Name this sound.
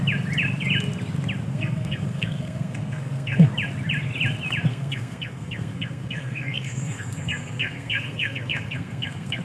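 twig handling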